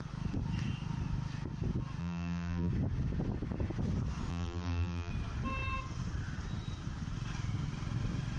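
Motorcycle engine running steadily as it rides along, a low rumble. A vehicle horn toots briefly about five and a half seconds in.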